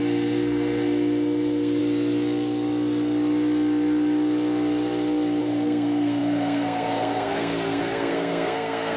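Engine of a modified gasoline pull truck running flat out at a steady high rpm under the load of a pulling sled, its pitch holding level and wavering slightly near the end.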